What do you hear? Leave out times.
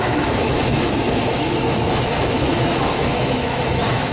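Electric train running through a station.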